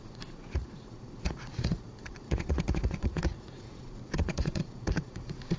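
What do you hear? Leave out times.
Typing on a computer keyboard: quick runs of key presses with short pauses between them.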